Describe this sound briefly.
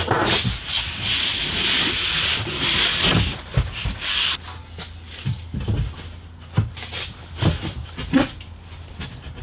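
A large plywood wall panel being handled and fitted against a wall: its edges scrape and rub on the floor and wall, with scattered knocks and thuds.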